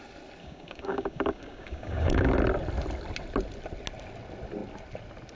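Water sounds recorded underwater through a camera housing: a loud rushing swish of water in the middle, then a few sharp clicks.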